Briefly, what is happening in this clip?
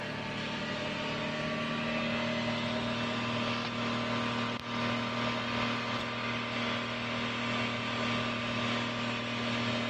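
Tata Tigor's three-cylinder engine revved hard and held at high revs.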